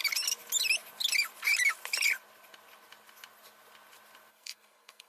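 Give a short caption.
A white fabric marking pen squeaking as it is drawn in short strokes across black cloth. The strokes come in three runs of quick squeaks, with quiet stretches between them.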